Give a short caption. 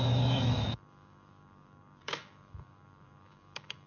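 Small car engine starting and pulling away, the engine note rising in pitch in a few steps as it accelerates.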